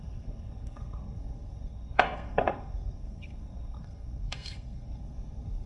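Tableware clinking during a meal: two sharp clinks of glass on the table about one and a half seconds in, then lighter clicks of spoons on plates. A faint steady high-pitched ringing sits underneath.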